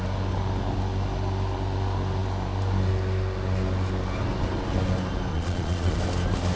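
EGO Power+ LM2135SP 56 V battery self-propelled lawn mower running under load, cutting grass: a steady low hum of the electric motor and spinning blade over a hiss of cut grass.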